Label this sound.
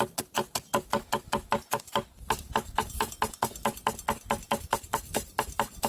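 knife chopping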